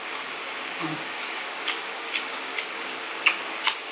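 Close-mouth chewing of crunchy fried pungko-pungko street food: a run of sharp crunches and smacks, coming more often in the second half, over a steady hiss, with a brief 'mm' about a second in.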